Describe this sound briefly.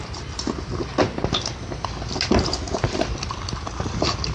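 A dog gnawing on a chew, faint and quiet.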